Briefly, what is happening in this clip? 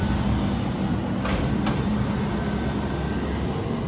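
Automated side-loader garbage truck working.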